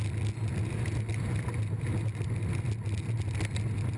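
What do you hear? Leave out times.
Steady, loud riding noise from a mountain bike in motion, with wind and tyres rushing on the onboard camera's microphone and a few brief clicks from the bike over rough ground.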